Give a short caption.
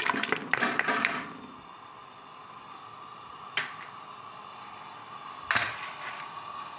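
Cooking ingredients going into a metal pressure cooker of water.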